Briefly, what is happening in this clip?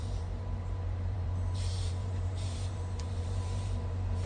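VIA Rail passenger train rolling slowly in behind its diesel locomotives.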